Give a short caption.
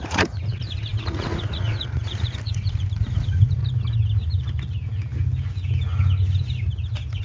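A brood of Aseel chicks peeping.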